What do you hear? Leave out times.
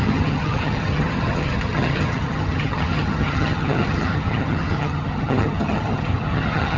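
JR West 223-series electric train running at speed, a steady rumble of wheels on rail heard from inside the leading car, with a few faint clicks from the track.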